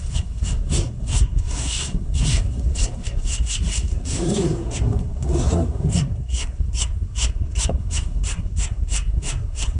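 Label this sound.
brush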